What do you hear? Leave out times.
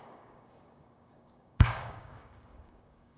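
Aerial fireworks shells.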